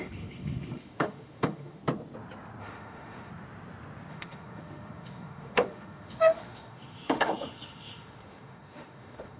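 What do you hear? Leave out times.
Hood and engine-bay handling on a Chevrolet van.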